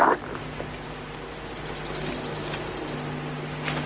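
Coyote pups play-fighting: a short, loud, rough burst of growling at the start, then a faint, steady, low rumbling growl.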